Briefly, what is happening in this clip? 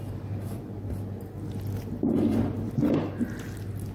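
A hand squishing raw cashew nuts into thick gram-flour batter in a glass bowl.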